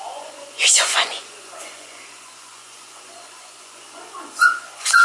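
Small dog whimpering and whining in short high cries, with a loud one about half a second in and several more near the end. The dog is unhappy at being at the vet.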